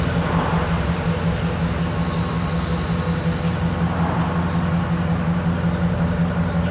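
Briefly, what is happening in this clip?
Ford utility-body truck's engine idling: a steady low hum.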